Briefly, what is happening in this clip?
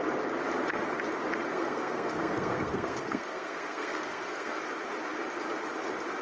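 Heavy rain pouring down in a steady hiss.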